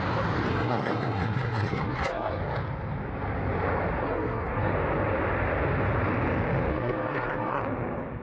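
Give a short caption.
Military jet flying overhead.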